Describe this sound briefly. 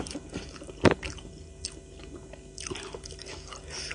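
Close-miked eating: irregular crunchy bites and chewing of raw lalapan vegetables with rice and sambal.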